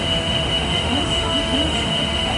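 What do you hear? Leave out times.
Thomson-East Coast Line T251 metro train's door-closing warning.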